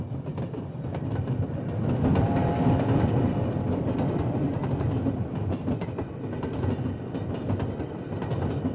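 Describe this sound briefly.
A train running on rails.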